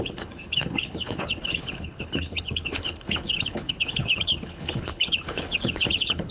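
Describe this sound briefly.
A brood of Wyandotte chicks peeping continuously in rapid, short, high chirps, with scattered sharp taps among them.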